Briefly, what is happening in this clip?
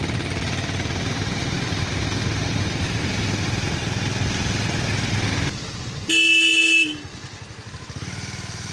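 Motorcycle engine running with wind rush on the microphone while riding a rough mountain road.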